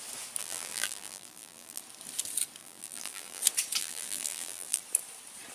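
Sparse light crackles and clicks as glowing campfire embers are picked up with a pair of sticks and set on a wooden block, with a louder rustling scrape near the end.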